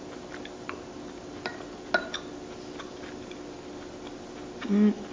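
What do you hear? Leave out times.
Close-miked chewing as a person eats.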